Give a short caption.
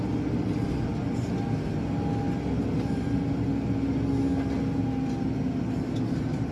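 Diesel engine of a JCB 4CX backhoe loader running steadily while the machine drives along, heard from inside the cab, with a whine that slowly rises and falls in pitch.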